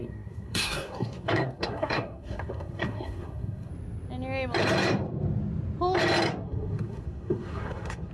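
Trailer strap winch being let off with a steel winch bar: scattered metal clicks and knocks from the winch's ratchet teeth and pawl as the strap is loosened a tooth at a time. Then two loud, ringing metal clangs about halfway through, as the freed strap and its hardware are pulled loose.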